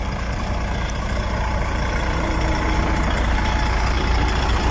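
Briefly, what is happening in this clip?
DAF XF 105.410 truck's PACCAR MX 12.9-litre six-cylinder diesel idling steadily.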